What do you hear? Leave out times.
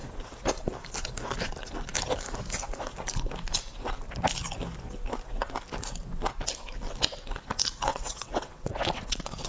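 Close-miked biting and chewing of crisp deep-fried sesame balls, the crust crunching in many quick, sharp cracks.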